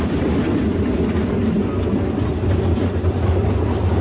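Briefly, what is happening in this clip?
Narrow-gauge passenger train running along the track, heard from an open carriage window, with the wheels clattering over the rails.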